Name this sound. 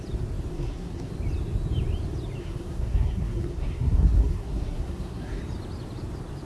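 siren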